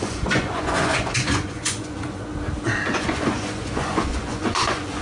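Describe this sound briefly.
Scattered light clicks and knocks of vacuum cleaner power cords and plugs being handled and plugged in.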